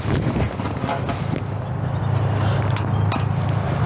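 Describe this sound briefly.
Stiff green vinyl awning fabric rustling and crackling in short snaps as it is handled and fed into the awning's roller tube.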